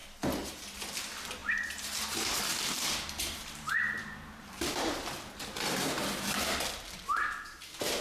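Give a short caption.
Cardboard and bubble-wrap packaging torn and pulled apart by hand: repeated ripping and crinkling.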